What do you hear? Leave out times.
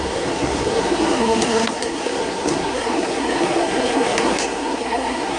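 TIG welding arc on steel, a steady hiss and hum with faint crackling ticks, as filler is added to build up a weld bead.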